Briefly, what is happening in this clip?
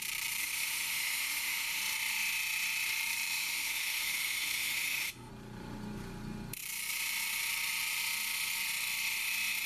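Labradorite stone held against a spinning 100-grit flat lap disc, grinding a bevel on its edge: a steady hissing grind.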